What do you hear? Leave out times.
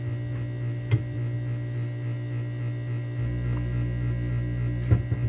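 Steady electrical mains hum from the record-playing sound system.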